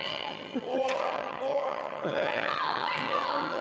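Voices calling out in a gym, drawn-out and unclear, with a couple of sharp knocks about a second in.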